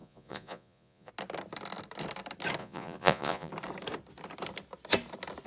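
Hard plastic clicks and scraping as a Keurig coffee maker's plastic cover plate is worked down over its mating tab, with fingers rubbing on the plastic. Two sharp clicks stand out, one near the middle and one near the end.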